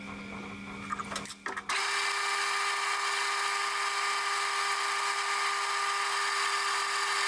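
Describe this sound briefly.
Metal lathe turning down a screw blank to thread diameter: three long cutting passes of the tool bit on the spinning work, each a loud, steady cutting sound.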